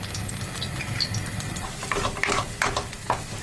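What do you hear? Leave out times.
Rice and egg frying in a pan on a gas stove, sizzling steadily while a wooden spatula stirs and scrapes them, with many quick clicks and taps of the spatula against the pan.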